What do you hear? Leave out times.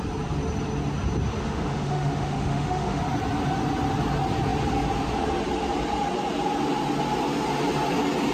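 E4 series double-decker Shinkansen, a 16-car train, pulling out from a standstill and gathering speed past the platform. There is a steady rolling rumble, and a motor whine that rises slowly in pitch as it accelerates.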